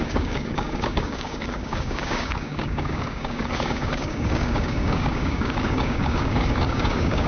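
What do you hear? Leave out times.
Mountain bike ride noise: wind buffeting the camera microphone with a steady low rumble, and the tyres and frame rattling over rough dirt trail.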